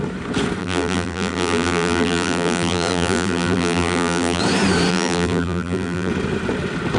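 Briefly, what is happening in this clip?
Electric radio-controlled drift car heard from a camera mounted on its body: a continuous rush of motor and tyre noise, with a high whine that glides up and down as the car accelerates and slides. The sound dips briefly several times.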